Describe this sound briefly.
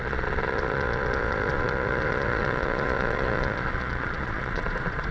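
Casa Performance SSR265 two-stroke scooter engine running under way, with steady road and wind noise.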